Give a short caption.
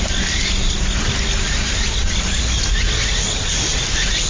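Summer insects chirring steadily, one with a fast, even pulsing call and a thin high buzz above it, over low rumbling noise and a few short chirps.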